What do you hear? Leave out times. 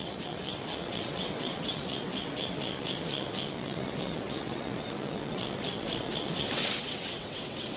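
Natural wildlife ambience with insects.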